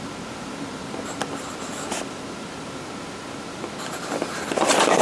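Pencil writing on paper: faint scratching strokes as letters are written out, growing louder and denser near the end.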